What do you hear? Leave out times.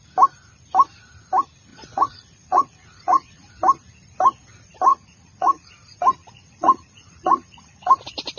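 White-breasted waterhen call.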